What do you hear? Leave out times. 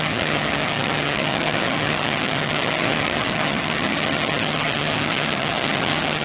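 Waterfall cascading over rocks: a loud, steady rush of falling and churning water.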